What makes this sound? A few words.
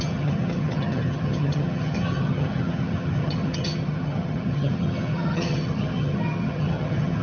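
frying pan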